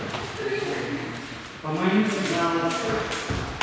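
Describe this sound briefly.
Indistinct chatter of several students' voices, broken by a few irregular thumps of volleyballs hitting the gym floor.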